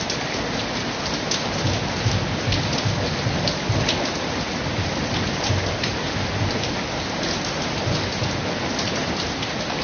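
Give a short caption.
Steady rain falling, a constant hiss with many separate drops ticking sharply throughout.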